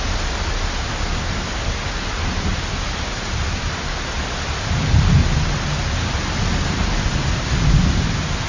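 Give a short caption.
Thunderstorm: steady rain hiss.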